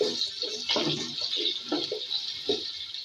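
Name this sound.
frying vegetables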